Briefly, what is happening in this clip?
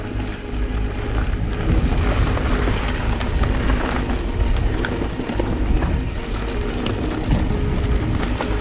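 Mountain bike ride down a dirt trail: heavy wind rumble on the microphone over the rolling noise and rattle of the bike, with a few sharp clacks.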